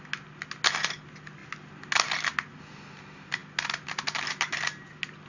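Plastic Helicopter Cube twisty puzzle being turned by hand: edge pieces clicking as they rotate and snap into place, in about four quick bursts of sharp clicks, the longest run near the end.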